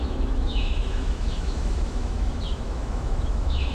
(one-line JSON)
{"title": "Chania 731 00, Crete, walk in the tunnel", "date": "2019-05-07 16:30:00", "description": "tunnel under the highway", "latitude": "35.51", "longitude": "23.95", "altitude": "45", "timezone": "Europe/Athens"}